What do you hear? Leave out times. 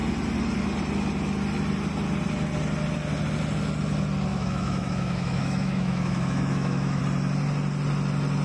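SDLG motor grader's diesel engine running steadily close by, its pitch stepping up and down a few times as the revs change.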